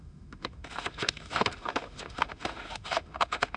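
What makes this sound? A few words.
toy wheels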